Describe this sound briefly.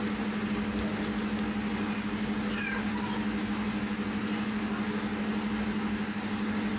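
A steady low hum.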